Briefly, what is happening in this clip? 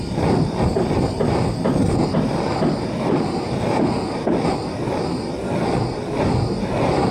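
Handheld butane torch burning as it heats a length of orange PVC electrical conduit: a rough rushing noise that surges and falls irregularly.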